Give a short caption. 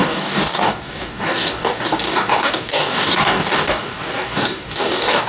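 Irregular clatter and knocks of small hard objects being handled and set down, with rustling between them and a few sharper knocks scattered through.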